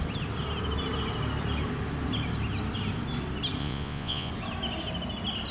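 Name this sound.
birds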